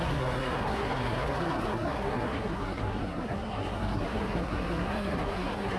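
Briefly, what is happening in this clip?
BMW R1250GS boxer-twin engine running at a steady cruising speed, heard from on the bike over a steady rush of wind noise.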